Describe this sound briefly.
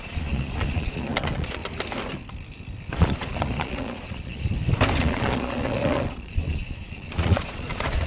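FPV racing drone's motors and propellers whining, rising and falling with the throttle in repeated surges, over wind rushing across the microphone.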